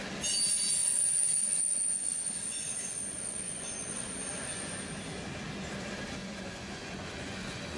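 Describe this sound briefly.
Freight train of boxcars rolling past close by: a steady rumble and rattle of steel wheels on the rails.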